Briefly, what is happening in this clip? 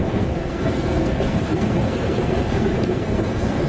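Steady running noise of a narrow-gauge heritage train heard from on board: wheels running along the rails.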